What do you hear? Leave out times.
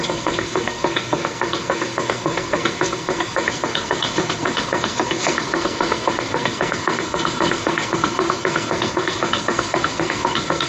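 Model hot air engine running on its burner flame.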